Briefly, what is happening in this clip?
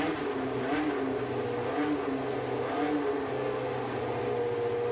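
Williams FW08 Formula 1 car's Cosworth DFV V8 running.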